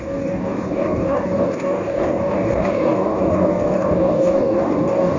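Unlimited hydroplane racing boat's engine running flat out across the water, a steady high drone that grows gradually louder as the boat approaches.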